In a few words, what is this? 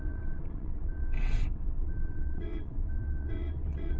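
seat-belt chime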